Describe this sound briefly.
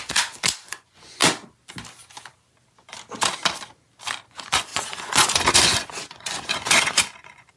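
Plastic DVD cases being handled and stacked, clacking against each other, with the rustle of a paper insert. The sounds come in irregular bursts of clicks and rustling, with short pauses between.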